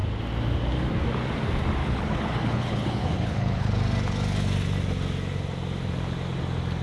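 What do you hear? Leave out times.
A string of cars, Porsche 911s among them, driving past and accelerating away one after another, engines rising in pitch as they pull through the gears.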